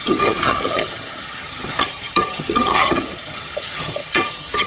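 A metal spoon stirring chopped chayote and shrimp in a pot, scraping through the vegetables and clinking sharply against the pot several times, in a cluster around two to three seconds in and twice more near the end.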